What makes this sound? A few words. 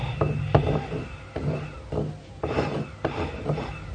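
gas torch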